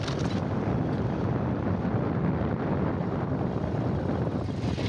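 Steady low rumble of wind buffeting the microphone, with a brief brighter hiss near the end.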